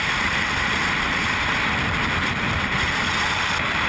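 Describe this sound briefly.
Loud, steady rush of freefall wind blasting over a skydiver's helmet-camera microphone.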